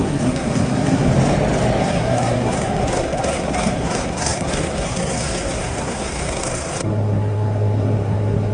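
Diesel engine of a backhoe loader running steadily. About seven seconds in the sound cuts abruptly to a steady low machine hum.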